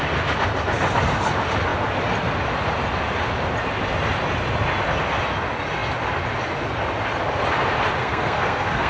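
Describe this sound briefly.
Union Pacific double-stack container train rolling past on a curve: a steady rumble and clatter of wheels over the rails.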